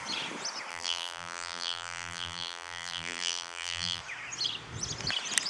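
Songbirds chirping and twittering, many short calls throughout. A low rumble runs from about three and a half to five seconds in.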